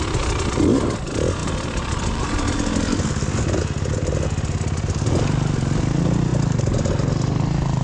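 Enduro dirt bike engine running under way, the revs rising and falling with the throttle, then holding steadier from about five seconds in.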